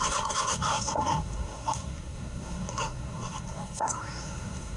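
A stick scraping thick, nearly set epoxy resin around a paper cup: a quick run of scratchy strokes in the first second or so, then one sharp knock about four seconds in.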